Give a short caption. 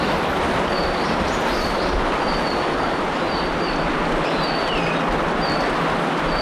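Woodland ambience.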